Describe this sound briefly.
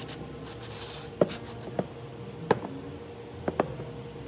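Scattered clicks and taps of a plastic Johnson/Evinrude outboard carburetor body and small screwdrivers being handled on a workbench, over a steady faint hum. Late on, one short hiss.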